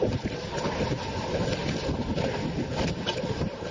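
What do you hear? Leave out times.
Engine of a motorized outrigger boat running steadily under way, mixed with strong wind buffeting the microphone and the rush of choppy water.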